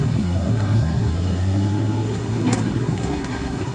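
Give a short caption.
Fiat Uno Turbo cars' turbocharged four-cylinder engines running as they drive off a ferry's car deck at low speed.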